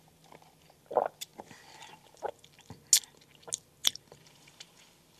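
Close-up mouth sounds of swallowing an iced drink sipped through a straw: a series of short gulps and wet clicks, one after another.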